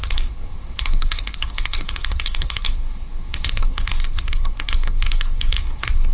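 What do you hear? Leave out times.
Continuous typing on a gasket-mount mechanical keyboard with lubed, filmed Gateron Ink V2 linear switches in a full polycarbonate plate and GMK keycaps.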